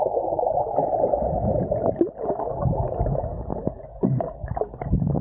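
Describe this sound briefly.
Water heard through an action camera's submerged microphone: a muffled, low rumbling with sloshing and scattered knocks as the camera moves through the water.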